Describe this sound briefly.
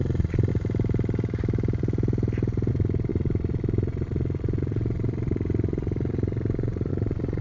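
1984 Honda Z50R mini bike engine idling steadily as it warms up, running through an aftermarket slip-on muffler.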